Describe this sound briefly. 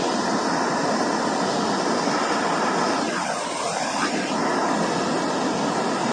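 Handheld BernzOmatic gas torch burning with a steady roaring hiss, its flame held on a pile of powdered coffee creamer. The tone of the hiss sweeps down and back up a few times.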